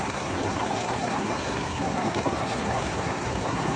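Water flowing steadily over the riffles of a gold sluice box.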